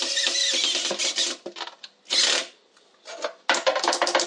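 Cordless drill-driver whirring as it drives a screw into a cabinet panel, stopping about a second in. Short stop-start bursts follow, then a quick run of sharp clicks near the end.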